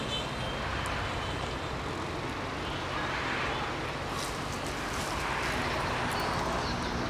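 Steady outdoor background noise with a low rumble, swelling a little now and then, with a few faint clicks past the middle.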